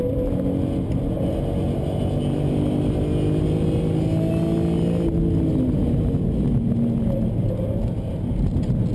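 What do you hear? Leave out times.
BMW E46 M3's 3.2-litre straight-six engine running hard under load, heard from inside the cabin, its pitch climbing and falling repeatedly over steady tyre and road noise.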